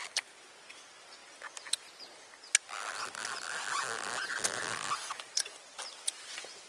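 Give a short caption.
Small clicks and rustles of a tissue and cloth being handled while a baby macaque is wiped.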